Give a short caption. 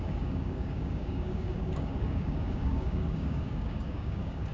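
City bus running along the road, heard from inside the cabin near the driver: a steady low engine and road rumble.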